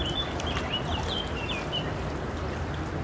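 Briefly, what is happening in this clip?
Steady low rush of river water.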